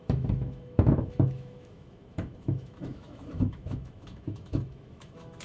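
Irregular knocks and clicks of metal parts being handled and fitted together on a queen-bee artificial insemination instrument, about ten over several seconds, the loudest around a second in.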